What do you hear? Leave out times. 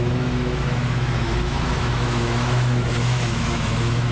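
Lawn mower engine running steadily at an even pitch.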